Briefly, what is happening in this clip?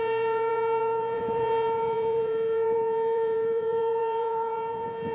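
Federal Signal 508 outdoor warning siren sounding the steady alert signal: one unwavering tone whose loudness slowly swells and fades as the rotating head turns toward and away.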